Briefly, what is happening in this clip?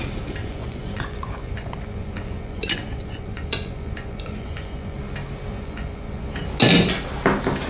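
Cutlery tapping and scraping on china plates as pie is cut, served and eaten.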